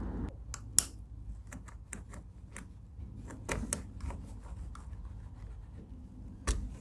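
A knife cutting the overhanging end of a garage door's bottom seal gasket: irregular sharp clicks and short scrapes, bunched in the first half, with a heavier knock near the end.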